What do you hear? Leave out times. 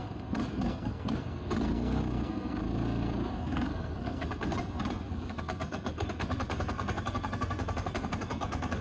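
Feishen FA-D300 ATV engine revving under throttle with a few short blips.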